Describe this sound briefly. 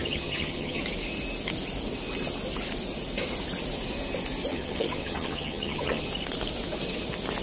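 Steady high-pitched insect drone over low water sloshing at the pond's edge, with scattered small clicks and brief bird chirps.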